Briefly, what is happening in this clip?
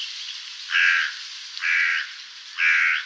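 Dawn chorus of several birds singing and calling, with short calls and trills overlapping.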